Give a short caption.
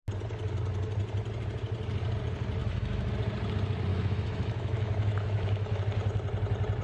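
Motorcycle engine running with a rapid, steady throb.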